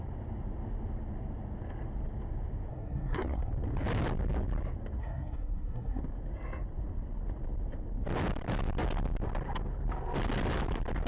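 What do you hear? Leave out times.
A car on a snow-covered highway loses control and crashes: loud rumbling road and wind noise.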